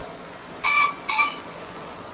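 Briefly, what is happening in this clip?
Pheasant calls.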